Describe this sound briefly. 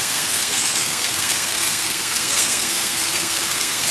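Steady rain, an even hiss of falling drops, with a faint steady hum underneath.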